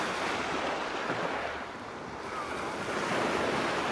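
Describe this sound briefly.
Small sea waves breaking and washing onto the shore.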